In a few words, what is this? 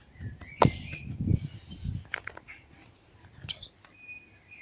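handling noise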